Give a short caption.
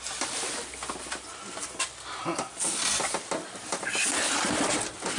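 Irregular clicks, knocks and scraping of hands working behind a washer-dryer, pushing a tube into place.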